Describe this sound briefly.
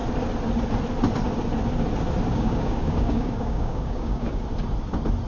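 Narrow-gauge steam train running at speed, heard from a carriage behind the double Fairlie locomotive Merddin Emrys: a steady rumble of wheels on rail.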